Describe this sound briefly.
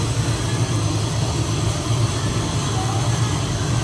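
A steady low hum with a faint hiss over it.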